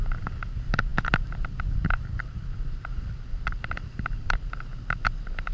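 Footsteps crunching and swishing through deep fresh snow in irregular steps, over a steady low rumble of wind on the microphone.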